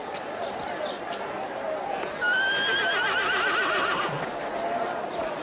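A horse whinnies once: a quavering call about two seconds long that starts a little before halfway and falls slightly in pitch, the loudest sound here, over a low murmur of voices.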